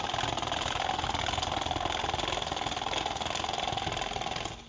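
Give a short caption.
Home-built WALL-E track drive running: an NPC 2212 DC gear motor, fed only 6 volts for testing, driving plastic conveyor track over cast urethane rubber wheels and sprockets.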